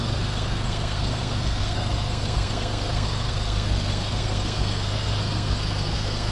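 Renault Scénic's engine idling steadily.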